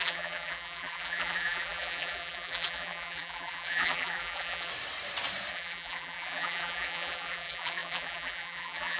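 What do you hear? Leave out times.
1:43-scale Carrera GO!!! slot cars racing around a plastic track.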